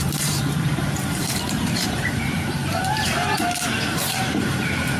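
Irregular short crackling clicks of a knife peeling dry papery skin off an onion, with faint bird calls in the background.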